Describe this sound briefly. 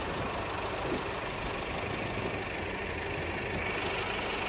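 Truck engine idling steadily, a low even rumble; it is the tow truck that delivered the broken-down pickup.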